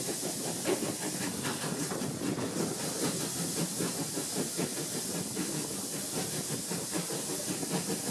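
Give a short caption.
Steam locomotive hauling a train, heard from a carriage window close behind: a steady hiss of steam and exhaust over the rattle of wheels on the track.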